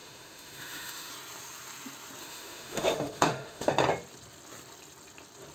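A pan of small kachki fish cooked with potato and tomato, sizzling steadily in a stainless steel pan while it is stirred gently with a wooden spatula. A few louder stirring strokes of the spatula through the pan come about two and a half to three and a half seconds in.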